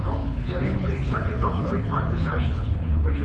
Silverstone Circuit, Towcester, UK - british motorcycle grand prix 2019 ... moto two ... fp1 contd ...
british motorcycle grand prix 2019 ... moto two ... fp1 contd ... some commentary ... lavalier mics clipped to bag ... background noise... the disco from the entertainment area ...
East Midlands, England, UK